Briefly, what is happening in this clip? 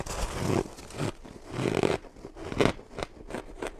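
Close-miked crunching and squeaking of powdery refrozen ice being bitten and chewed, along with fingers digging into and squeezing the packed ice. A dense run of crackles throughout.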